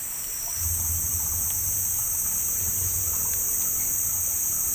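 Steady, high-pitched chorus of insects. A low rumble joins about a second in.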